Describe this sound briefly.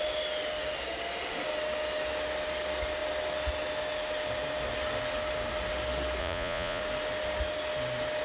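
Hydraulic RC Komatsu model excavator working its boom and bucket: the hydraulic pump runs with a steady whine and hiss.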